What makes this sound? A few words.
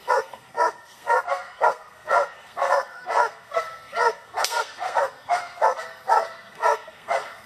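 dog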